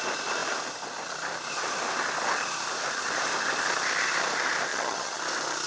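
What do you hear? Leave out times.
Dirt bike engine running while riding, mixed with wind rush on the bike-mounted camera's microphone.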